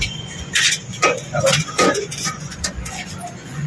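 Hands shaping mashed-potato vada balls: a handful of light, sharp clicks and taps spread over about a second and a half, the loudest about two seconds in.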